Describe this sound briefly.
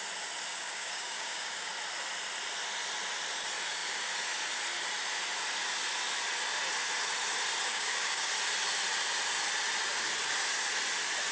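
Steady, loud hiss of steam escaping from a rebuilt Bulleid Battle of Britain class steam locomotive, slowly growing louder.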